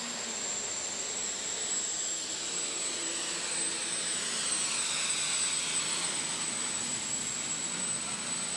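Turbocharged diesel super stock pulling tractor running flat out under load as it drags the weight sled, with a high, steady turbo whistle over the engine noise. The whistle cuts off near the end as the engine comes off full power.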